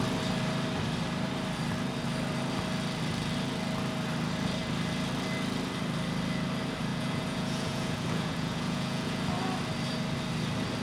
Soundscapes > Urban
20251024 ParcCanBatlloParcdeCalistenia Humans Construction Machine Noisy
Humans, Noisy, Construction, Machine